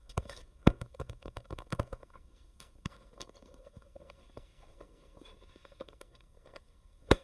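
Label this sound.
cellophane wrap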